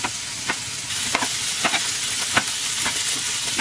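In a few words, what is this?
frying pan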